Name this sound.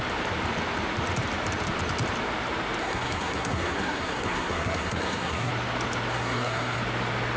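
computer keyboard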